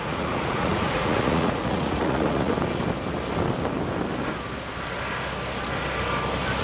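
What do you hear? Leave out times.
Twin-engine Embraer E-190 jet taxiing, its CF34 turbofans running at taxi power.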